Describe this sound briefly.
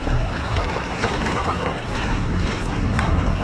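Small waves lapping and trickling against shoreline rocks.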